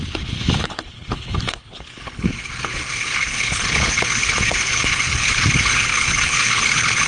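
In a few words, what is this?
toy train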